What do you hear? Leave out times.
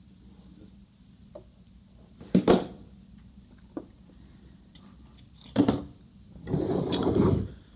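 Hand-handling noises at a Brother ST371HD sewing machine jammed by knotted thread: a few sharp clicks and knocks.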